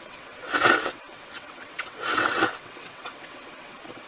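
Two noisy slurps of instant noodles sucked in through the lips with chopsticks, each about half a second long, the first about a second in and the second a little past the two-second mark.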